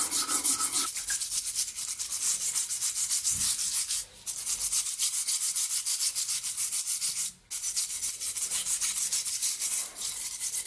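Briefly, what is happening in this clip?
Rusty steel meat-cleaver blade being scrubbed fast and hard by hand in a tray of liquid, loosening the rust.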